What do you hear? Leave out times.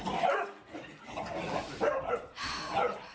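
Beagle-mix dog barking and yipping in play, in repeated short outbursts, with thumping footfalls on a carpeted floor.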